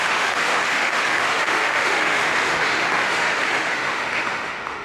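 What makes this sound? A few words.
audience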